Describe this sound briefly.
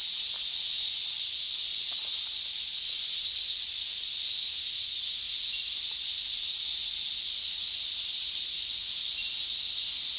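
Steady, loud, high-pitched chorus of insects droning without a break.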